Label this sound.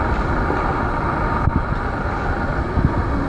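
mechanical drone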